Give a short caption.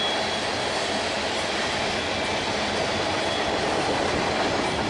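Covered grain hopper cars of a long, heavy BNSF freight train rolling steadily past, steel wheels clicking over the rail joints with a continuous rumble. Faint high wheel squeals come through now and then.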